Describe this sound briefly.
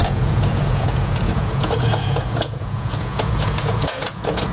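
Steady noise of road traffic, vehicle engines running on a busy road, with a few small clicks and knocks from plastic printer parts being handled.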